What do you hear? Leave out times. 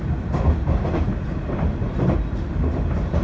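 Inside the cabin of a JR East KiHa 110 series diesel railcar running along: a steady low engine and rolling drone, with frequent irregular clicks and knocks from the wheels on the track.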